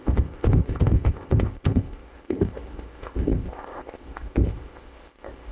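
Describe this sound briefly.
Typing on a computer keyboard.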